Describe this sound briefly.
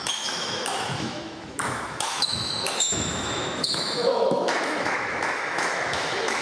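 Table tennis rallies: the plastic ball clicking back and forth off the bats and the table in quick, ringing pings.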